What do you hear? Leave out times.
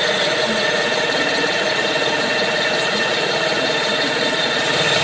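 Vertical milling machine running steadily, its spindle cutting an injector bore into a boss on a cast aluminium intake manifold.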